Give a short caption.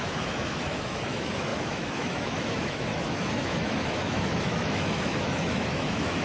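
Floodwater rushing through a street and pouring over stone steps.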